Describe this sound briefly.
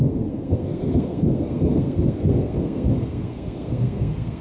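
A thunderclap.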